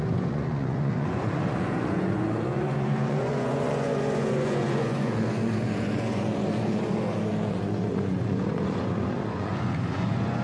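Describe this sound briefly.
A pack of dirt-track race cars running at speed, their engines loud and continuous, with the pitch rising and falling as cars pass by.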